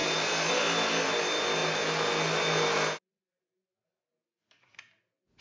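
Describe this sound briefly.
Dyson V7 Advanced cordless stick vacuum running with its motorised cleaner head on carpet: a steady high whine.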